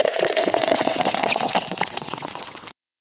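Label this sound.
fizzing liquid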